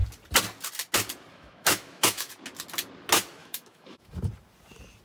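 A rapid run of shotgun shots from several hunters in a duck blind, about half a dozen sharp blasts over four seconds, fired at passing waterfowl.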